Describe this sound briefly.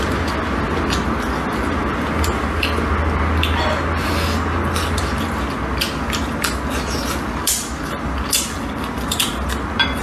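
A person eating close to the microphone.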